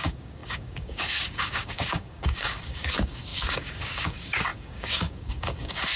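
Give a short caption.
Sticker sheets being handled and sorted by hand: sheets sliding, rustling and tapping against one another in irregular bursts, with occasional sharper clicks.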